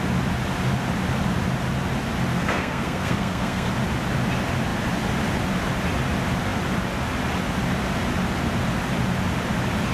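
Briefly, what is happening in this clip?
Steady loud roar of a glass factory's furnaces and fans, with a low hum underneath.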